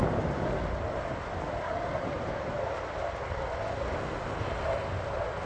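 Wind buffeting the microphone with a heavy low rumble, over the faint steady engine drone of a small plane landing.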